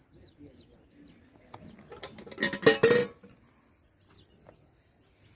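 Aseel chicks peeping with faint, scattered high chirps, a few at a time. About one and a half seconds in comes a louder, scratchy burst of sound lasting about a second.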